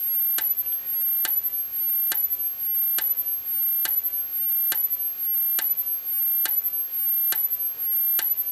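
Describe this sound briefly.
75 cd, 24 V strobe of a System Sensor SP1R2475ADA fire alarm speaker/strobe flashing.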